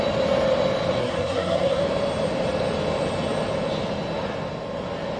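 Czech Railways class 150 electric locomotive running light and moving away: a steady whine over a rolling rumble, fading gradually.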